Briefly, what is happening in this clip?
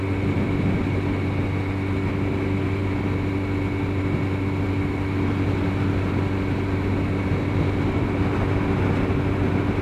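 Motorcycle engine running at a steady cruising speed, an even drone with road and wind noise and no change in pitch.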